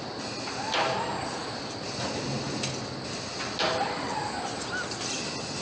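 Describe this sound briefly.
Truck assembly-line factory noise.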